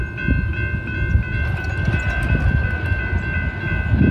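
Railroad grade-crossing warning bell ringing in a steady run of repeated dings, over a low rumble.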